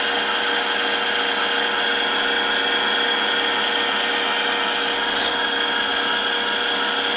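Weston Deluxe electric tomato strainer's motor running with a steady hum of several tones while it presses tomatoes through its fine screen.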